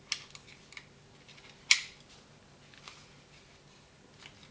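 A Taran Tactical base plate being slid onto a Glock magazine against the magazine spring: a few sharp clicks of plastic and metal handling, the loudest about two seconds in.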